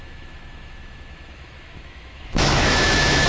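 Helicopter engine and rotor noise heard inside the cabin, steady, with a thin high whine. About two-thirds of the way in it jumps suddenly to a much louder, harsher, steady roar.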